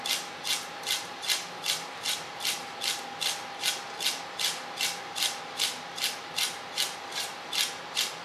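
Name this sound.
knife cutting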